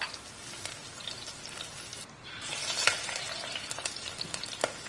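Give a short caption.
Mung-bean and grated-carrot batter fritters deep-frying in hot oil in a steel wok: a steady sizzle full of sharp crackling pops, with a metal spoon moving in the oil among them.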